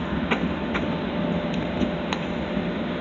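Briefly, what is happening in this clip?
Steady low background hum with a few sharp clicks scattered through it.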